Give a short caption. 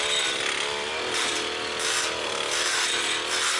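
Petrol string trimmer running hard and cutting grass, its engine pitch rising and falling as the throttle is worked, with frequent sharp cracks.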